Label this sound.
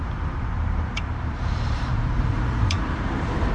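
hammer tapping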